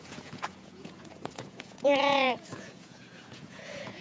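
A young person's wordless shout or squeal, one short pitched cry about half a second long a little after two seconds in, with a few faint taps and scuffs around it.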